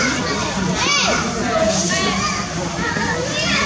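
Many overlapping high-pitched voices, like children playing, with a louder arching call about a second in.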